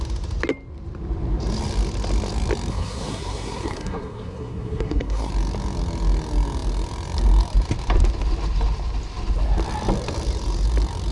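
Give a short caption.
A bicycle being ridden on pavement: wind rumbling over a handlebar-mounted camera's microphone, with tyre and road noise. There are a couple of sharp knocks.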